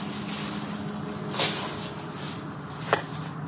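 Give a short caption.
Cut leafy branches and dry brush rustling as they are handled and piled, with three sharp snaps or clicks spread through.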